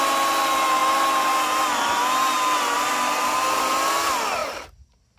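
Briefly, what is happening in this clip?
Makita corded electric chainsaw cutting through a log.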